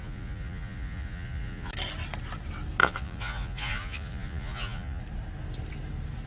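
Metal ladle scraping and clinking against a metal tray and wok as cooked chicken feet are scooped out and piled on, a run of scrapes in the middle with one sharp clink about two and a half seconds in. A steady low rumble lies underneath.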